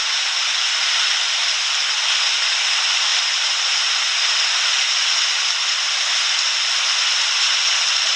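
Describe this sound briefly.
Swollen creek in flood, muddy floodwater rushing and churning past in a steady, unbroken hiss.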